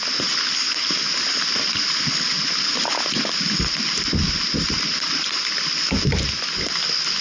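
Gear being loaded into a kayak: scattered knocks, thumps and rustling against the hull, loudest about six seconds in, over a steady high-pitched hum.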